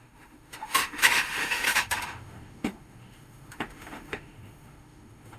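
Dishes and kitchenware clattering in a busy burst about half a second in, then a few separate knocks as a plastic plate is picked up and set down.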